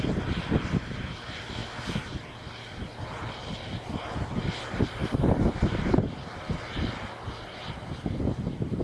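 Twin-turbo V12 diesel engine of a large articulated tractor running steadily, with gusts of wind buffeting the microphone.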